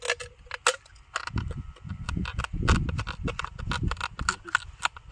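Glass crunching as a man bites pieces off a brown glass bottle and chews them: a run of sharp, irregular cracks.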